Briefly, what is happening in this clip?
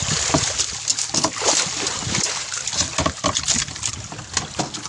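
Wind and water noise aboard a small outrigger fishing boat at sea: a continuous rough rush with a low rumble, broken by many irregular knocks and clicks.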